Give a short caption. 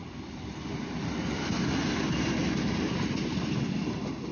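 Class 814 Regionova diesel multiple unit passing close by.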